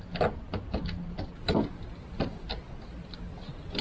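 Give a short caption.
Scattered faint clicks and taps of a plastic wall socket insert being handled and its terminals worked with a small screwdriver, coming in small clusters with gaps between.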